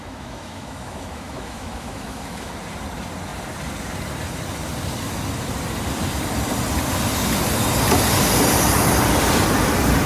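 Class 47 diesel locomotive approaching and passing at speed at the head of a train, its engine and wheel noise growing steadily louder until it goes by. A few bursts of hiss come near the end.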